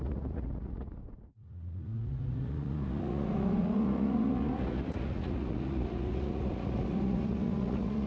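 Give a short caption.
Wind on the microphone over a 2006 Ford Mustang's 4.0 L V6, breathing through headers and a Magnaflow exhaust.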